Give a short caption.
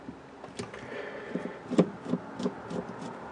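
Irregular small metallic clicks and taps of a magnetic screwdriver working against the metal plates inside an automotive distributor, fishing out a small screw.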